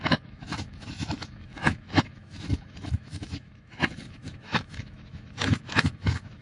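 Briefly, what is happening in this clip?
Chef's knife chopping a green bell pepper on a cutting board: a rapid, irregular run of sharp knocks as the blade cuts through and strikes the board.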